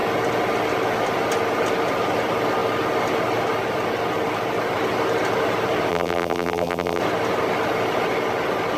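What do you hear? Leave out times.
Cab noise of an M35A2 2½-ton military truck under way, heard from inside the cab: its multifuel turbo-diesel engine and the road noise make a loud, steady drone with a steady hum running through it.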